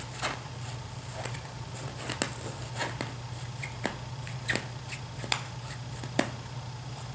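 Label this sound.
clicks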